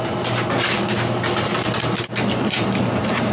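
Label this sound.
dog claws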